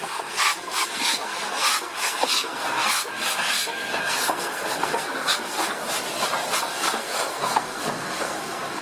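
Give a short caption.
Two steam tank locomotives, led by BR Standard Class 4 2-6-4T No. 80072, working away under steam.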